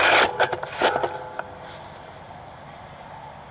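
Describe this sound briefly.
Handling noise from a scope-mounted airsoft sniper rifle.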